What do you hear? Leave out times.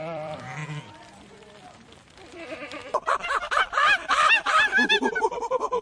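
A sheep bleats briefly.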